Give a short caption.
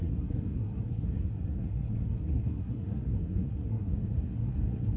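Steady cabin noise inside an Airbus A321 on approach with its flaps extended: a low, even rumble of engines and rushing air, with a faint steady hum running through it.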